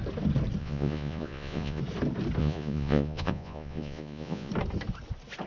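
Wind buffeting the microphone and water rushing along the hull of a Core Sound 17 sailing dinghy, with scattered knocks from lines and gear in the cockpit and one sharp click a little past the middle.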